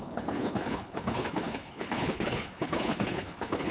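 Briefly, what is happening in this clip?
Freight train passing close by: a WAG-9 electric locomotive goes past with a steady tone that drops in pitch as it passes.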